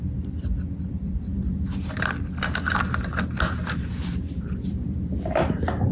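Small plastic clicks and rattles from a Sylvania fluorescent lamp starter being handled in its wired plastic holder, with one sharp click about three seconds in, the loudest sound. Two softer knocks follow as the starter and holder are set down.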